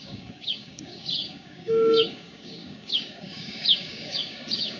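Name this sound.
bird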